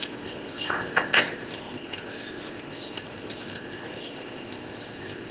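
A hand mixing raw prawns into a wet mustard-and-poppy-seed paste in a stainless steel bowl: soft squelching with light clicks against the steel, and a short louder clatter about a second in.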